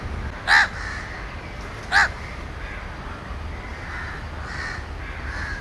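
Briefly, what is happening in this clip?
Crows cawing.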